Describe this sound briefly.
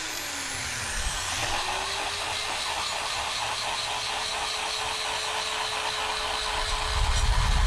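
A high-speed grinder porting a Mazda F2 cylinder head: a steady high whine with rough grinding noise as the cutter works the metal.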